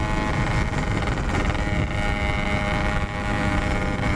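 Yamaha RX-King's single-cylinder two-stroke engine running at a steady cruising speed, heard from the rider's seat.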